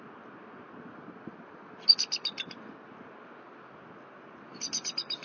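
Bald eagle calling in two short bursts of high, chattering notes, each a quick run of about seven piping notes lasting well under a second. The first burst is louder, and the second follows about three seconds later.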